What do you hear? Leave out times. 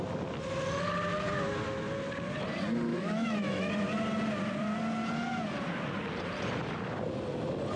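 FPV racing quadcopter's motors and props (T-Motor F60 Pro on 6S, Ethix S4 propellers) whining in flight, the pitch rising and falling constantly as the throttle changes, recorded by the GoPro mounted on the drone.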